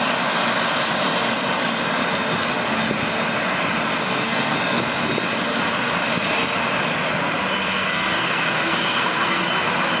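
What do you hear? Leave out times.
Claas Jaguar 970 self-propelled forage harvester chopping wheat for silage, its engine and chopping drum under load in a steady drone with several steady tones in it, while a tractor pulling the dumper trailer runs alongside.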